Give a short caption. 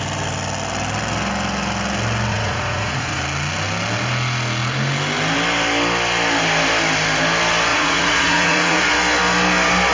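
A two-wheel-drive pulling truck's supercharged engine revving hard, its pitch stepping up and down.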